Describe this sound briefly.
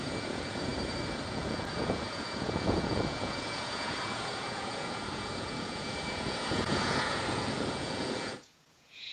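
Jet engines of an Antonov An-124 cargo plane running on the ground: a continuous rushing noise with a steady high whine.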